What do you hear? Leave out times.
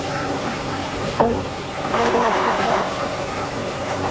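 River water ambience: a steady rushing hiss of flowing water.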